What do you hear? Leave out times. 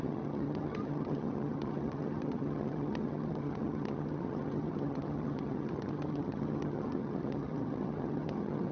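Airliner cabin noise in cruise flight: the steady, unbroken sound of the engines and the airflow around the fuselage, heaviest in the low range.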